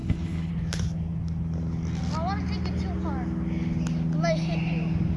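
A steady low motor hum runs throughout, with voices over it and one sharp knock about half a second in.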